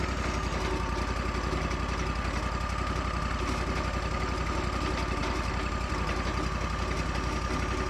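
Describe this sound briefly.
Wood-Mizer hydraulic portable sawmill's engine running steadily.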